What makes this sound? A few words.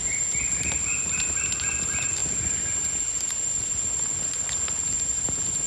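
parakeet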